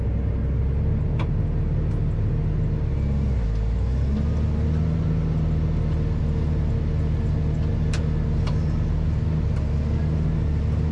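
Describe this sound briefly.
Tractor engine running steadily while pulling a speed disc through dry corn stalks.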